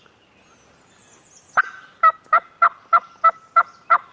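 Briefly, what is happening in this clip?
Wild turkey calling.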